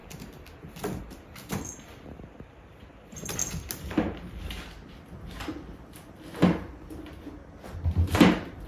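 Scattered thumps, scuffs and knocks of kittens scampering, pouncing and landing on a tile floor, the loudest near the end.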